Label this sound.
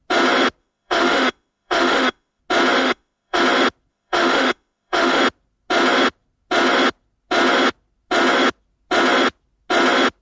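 noise pulses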